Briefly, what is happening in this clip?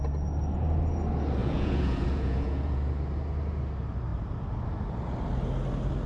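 Wind buffeting the microphone and road noise from a Kaabo Wolf King GT electric scooter riding at speed.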